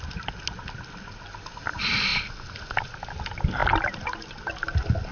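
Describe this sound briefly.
Scuba diver breathing through a regulator, picked up underwater.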